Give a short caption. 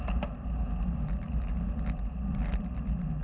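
Steady, loud wind and road rumble picked up by a camera mounted on a moving bicycle, with a few short sharp clicks scattered through it.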